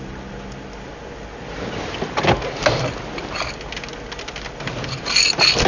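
A car's glove compartment latch clicks open, then there is a quick cluster of sharp clicks and light metallic rattling as things inside it are handled. A single click about two and a half seconds in and the rattle near the end are the loudest moments.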